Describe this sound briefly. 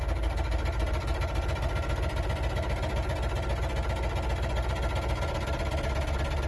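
Humvee V8 diesel engine running steadily, heard from inside the cab, with a dense, fast low pulsing.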